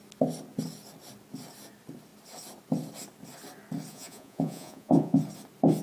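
Marker pen writing on a whiteboard: a string of short separate strokes of handwriting, the loudest few near the end.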